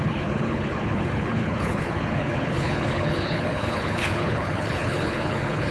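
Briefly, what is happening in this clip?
Steady mechanical drone with a low hum from running machinery.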